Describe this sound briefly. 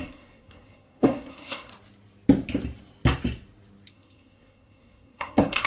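Short knocks and clatters of hard plastic and metal, five or six clusters, as a PCB is clamped into a bench PCB holder and tools are handled on the workbench.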